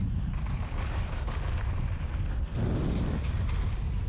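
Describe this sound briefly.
Wind buffeting an action camera's microphone during a fast mountain-bike descent on a wet downhill trail, with tyre and trail noise and scattered knocks and rattles from the bike over rough ground.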